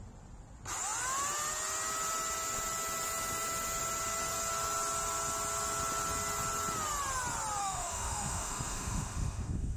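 Corded electric chainsaw switched on about half a second in: the motor whirs up quickly to a steady high whine and runs unloaded for about six seconds. Then it is switched off and winds down, falling in pitch over a couple of seconds.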